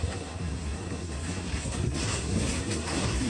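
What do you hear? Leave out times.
Covered hopper cars of a freight train rolling past close by.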